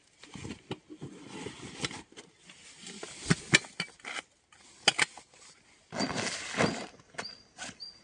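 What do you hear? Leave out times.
Nylon tent fabric and a canvas backpack rustling and gear knocking as they are handled, in irregular bursts.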